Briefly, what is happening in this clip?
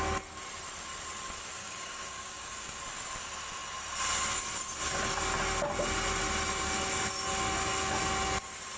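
Log band sawmill running.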